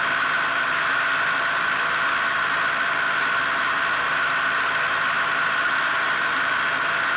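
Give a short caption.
Rans S-12 light aircraft's engine and propeller running steadily in a descent, heard loud from inside the cockpit as an unbroken drone.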